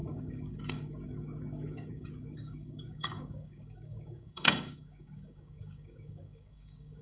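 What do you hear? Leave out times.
A few sharp clicks and snaps as scissors cut the wires of a toy RC car's circuit board and its plastic parts are handled.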